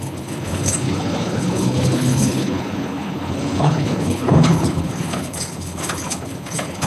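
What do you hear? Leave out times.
Keys jangling and clicking in a door lock, with repeated small metallic clicks and rattles as the door is unlocked.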